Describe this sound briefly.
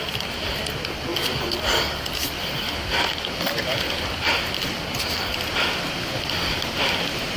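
Body-worn camera microphone picking up clothing rustle and footsteps as the wearer walks, with irregular scuffs and knocks.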